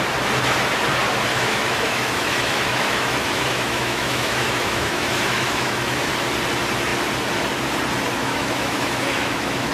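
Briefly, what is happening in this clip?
Large injection molding machine running: a steady hum with a rushing hiss over it.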